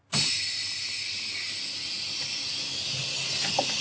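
Compressed air hissing out of an air-brake line after the valve is pushed in, starting suddenly about a third of a second in and holding steady. The brake system is being bled of air so the spring brake chamber can be disconnected and changed.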